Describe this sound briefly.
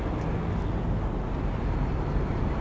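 Steady low rumble of idling truck engines.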